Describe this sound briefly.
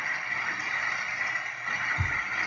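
Tap water running steadily into a sink during tooth-brushing.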